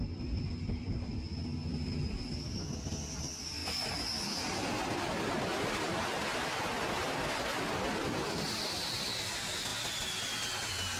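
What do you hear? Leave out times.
MiG-29K fighter jet landing on an aircraft carrier at night: a steady high engine whine on approach.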